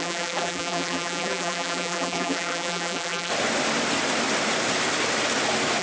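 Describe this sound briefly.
Heavy rain falling steadily, a dense, even wash of drops with no let-up.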